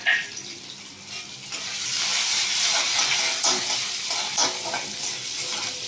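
Ginger, garlic and curry-leaf slices sizzling in a little hot oil in a metal kadai on high flame, stirred with a metal spatula that scrapes against the pan. Two sharp metal clinks come near the start. The sizzle grows louder about one and a half seconds in.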